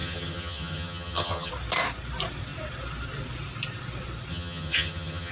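A metal spoon clinking against a small glass bowl: a few light clicks, with one louder ringing clink about two seconds in.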